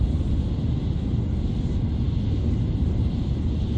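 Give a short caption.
Cabin running noise of an N700A Tokaido Shinkansen car at speed.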